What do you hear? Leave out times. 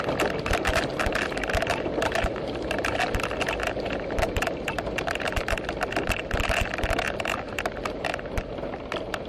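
Heavy downpour pelting close to the microphone.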